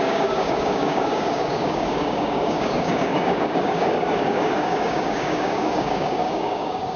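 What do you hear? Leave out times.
Seoul Subway Line 2 electric train running past close by on the track, with a steady whining tone over the rumble of the wheels.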